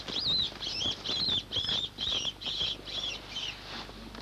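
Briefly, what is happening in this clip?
An animal caught by a lurcher giving repeated high-pitched distress squeals.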